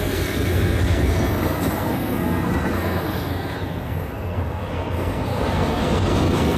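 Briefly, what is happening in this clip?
Loaded autorack freight cars rolling past at track speed: a steady rumble of steel wheels on rail with clattering over the joints.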